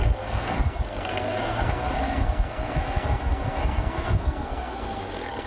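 Mitsubishi 4D56 four-cylinder diesel engine running, blipped lightly by hand at the injection pump and settling back to a steady idle about four seconds in. With the injection pump timing corrected, it runs without the shaking and misfire it had before.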